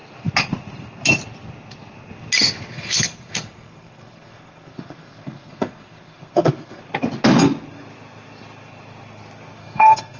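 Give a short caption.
Metal clanking and clinking as a bearing puller is taken off a steel brake drum and the drum and puller are handled and set down on a tiled floor.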